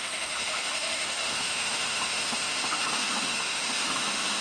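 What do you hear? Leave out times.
Black+Decker 18 V cordless drill running with a cobalt drill bit cutting into a rusted steel brake-rotor retaining screw. The motor pitch sags and recovers several times as the bit bites and is eased in.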